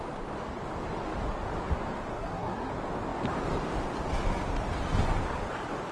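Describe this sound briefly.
Wind buffeting the microphone over a steady outdoor rumble.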